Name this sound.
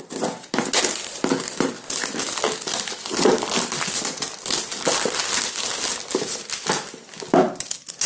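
plastic wrap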